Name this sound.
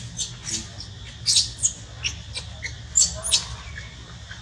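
animal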